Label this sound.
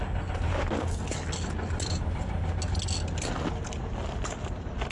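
spray paint can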